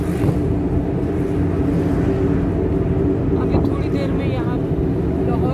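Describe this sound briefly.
Steady engine drone and road noise heard from inside a moving vehicle's cabin in city traffic, with a few brief higher-pitched gliding tones now and then.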